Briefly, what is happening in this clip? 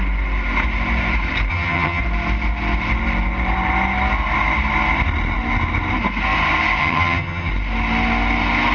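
Engine of an open-cockpit Seven-type sports racing car at racing speed, its pitch climbing and falling back several times as it is driven hard through the gears and corners, with steady wind rush over the open cockpit.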